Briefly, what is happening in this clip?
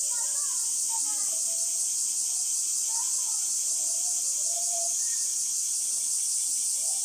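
Steady, high-pitched drone of insects that runs without a break, with short chirps and faint voices underneath.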